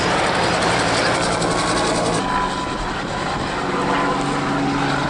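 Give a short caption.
Emergency-vehicle sirens sounding over engine noise: slow falling wails alternate with runs of fast yelping sweeps. The sound breaks off and changes abruptly a few times.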